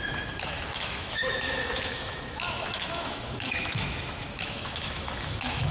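Table tennis ball in a rally, sharp clicks off paddles and table about every half second, with brief squeaks of players' shoes on the court floor.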